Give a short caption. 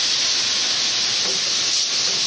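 Heavy rain mixed with hail pelting a concrete patio and yard: a loud, steady hiss with no letup.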